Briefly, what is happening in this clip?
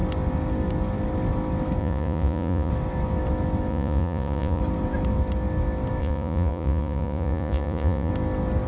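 Airbus A330-200's Pratt & Whitney PW4000 turbofans spooling up to takeoff thrust, heard from inside the cabin.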